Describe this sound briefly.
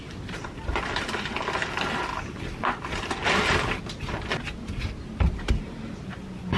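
Gloved hands kneading soft gnocchi dough on a floured wooden cutting board: rubbing and squishing, with a few knocks of the dough against the board.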